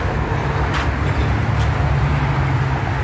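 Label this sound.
vehicle engine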